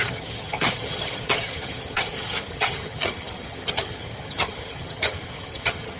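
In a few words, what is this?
hoe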